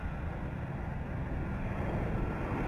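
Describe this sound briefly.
KC-135 Stratotankers' CFM56 turbofan engines running, a steady jet rumble and hiss. The sound changes abruptly a few times.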